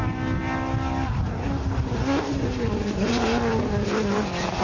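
Ford Escort Mk2 rally car engine at high revs. It holds one steady note for about a second, drops, then rises and falls repeatedly from about two seconds in as the throttle is lifted and reapplied.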